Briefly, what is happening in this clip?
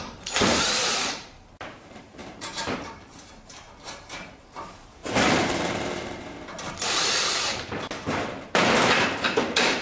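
Steel scooter luggage carrier being handled and turned over on a workbench while weld nuts are bolted on by hand.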